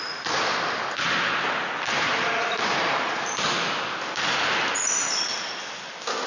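A basketball being dribbled on a wooden gym court, a steady run of bounces a little more than one a second, each echoing in the large hall. Short high squeaks of basketball shoes on the floor come in between.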